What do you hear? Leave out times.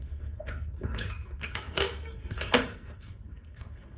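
Metal spoon and chopsticks clinking and scraping against ceramic bowls and plates, with chewing, as scattered short clicks at a low level.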